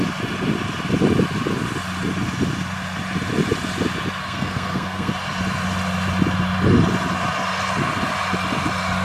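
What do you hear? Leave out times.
Kubota DC-70 Plus rice combine harvester running steadily while cutting rice: a steady diesel engine hum with the drone of its threshing machinery. Wind buffets the microphone in irregular low gusts.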